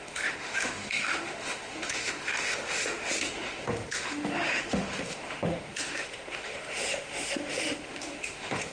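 Eating sounds: chewing and wet mouth noises, along with fingers squishing and mixing rice and curry on a stainless steel tray. Short, irregular clicks and crackles come throughout.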